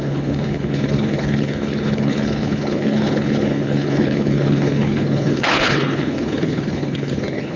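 Helicopter's steady engine and rotor hum, heard from its open doorway, with a single sharp crack about five and a half seconds in as the dart gun is fired at the running white rhino.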